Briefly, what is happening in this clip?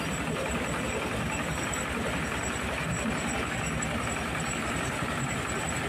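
Horizontal single-cylinder diesel engine running steadily with a rapid, even beat, driving a corn sheller.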